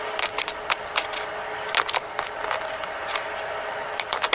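Plastic two-hole punch being slid along and pressed through a clear plastic sheet: a string of sharp clicks and snaps, the loudest about two seconds in, with a quick cluster of clicks near the end.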